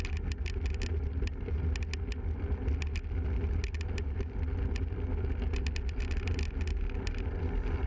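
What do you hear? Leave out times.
A single-speed cyclocross bike ridden over rough ground: a steady rumble of wind on the microphone, with frequent clicks and rattles from the bike.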